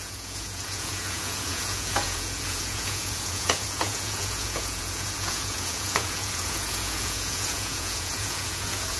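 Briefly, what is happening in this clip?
Beef and yogurt masala sizzling and frying over a high flame in a non-stick karahi, stirred and scraped with a metal spatula, with a few light taps of the spatula on the pan; the yogurt's water is being cooked off.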